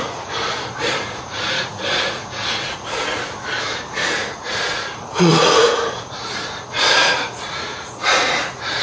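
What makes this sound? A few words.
breathing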